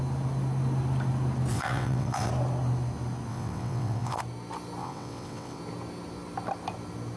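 A few sharp metallic clicks and taps from hand tools being handled against an aluminum plate and board: two about one and a half seconds in, one near the middle, and a quick little cluster near the end. A steady low hum runs underneath.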